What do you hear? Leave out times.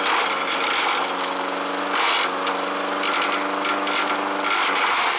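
Push lawnmower engine running while a tree branch is fed down through a hole cut in the deck onto the spinning blade, which chews it up with loud, rough, irregular grinding as the engine wavers under the load.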